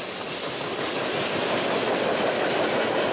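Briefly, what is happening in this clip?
Freight train cars, covered hoppers and centerbeam flatcars, rolling past close by with a steady rumble and clickety-clack of steel wheels on rail.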